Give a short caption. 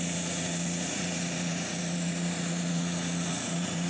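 Turbocharged diesel pulling tractor working at full power as it drags the weight-transfer sled down the track, its engine holding a steady high note with a high whine on top.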